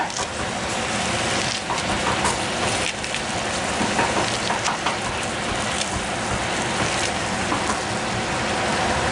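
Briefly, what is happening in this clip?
Vegetables frying in a hot pan: a steady sizzle with fine crackles, dipping briefly a few times.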